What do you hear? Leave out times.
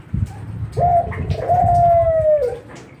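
A collared dove cooing.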